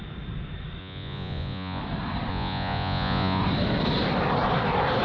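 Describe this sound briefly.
A fighter jet's engines as it comes in on a low pass.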